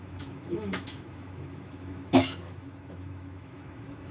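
A person tasting hot cooking broth: a few small clicks and a short falling hum, then one sharp cough-like burst from the throat about two seconds in, the loudest sound. A steady low hum runs underneath.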